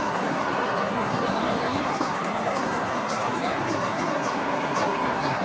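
Thrush singing: a thin whistle about half a second in that slides downward, with many short high notes, over a steady background hiss.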